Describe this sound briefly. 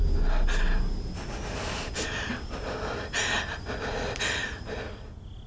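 A frightened woman gasping and breathing hard.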